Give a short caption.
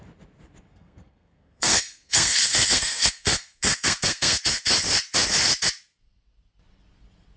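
Aerosol cleaner sprayed through a straw into a carburetor float bowl to flush out grime.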